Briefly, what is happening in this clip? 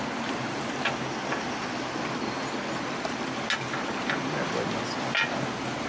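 Steady rush of flowing water in a hatchery pond channel.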